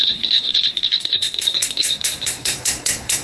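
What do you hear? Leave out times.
Cricket frog calling: a fast run of high-pitched clicks, like marbles tapped together.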